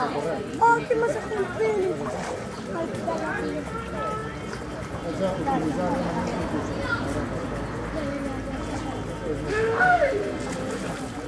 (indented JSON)
{
  "title": "Carrer Sta. Margalida, Tárbena, Alicante, Espagne - Tàrbena - Espagne - Piscine Municipale Ambiance",
  "date": "2022-07-16 14:00:00",
  "description": "Tàrbena - Province d'allicante - Espagne\nPiscine Municipale\nAmbiance\nZOO F3 + AKG C451B",
  "latitude": "38.70",
  "longitude": "-0.10",
  "altitude": "544",
  "timezone": "Europe/Madrid"
}